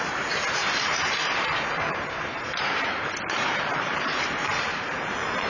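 Ice hockey play on the rink: a steady hiss of skates on ice with scattered clacks of sticks and puck, and one sharp knock about three seconds in.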